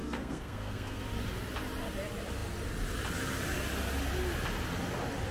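Road traffic: a car passing on the street, a low rumble building about a second in and easing off near the end.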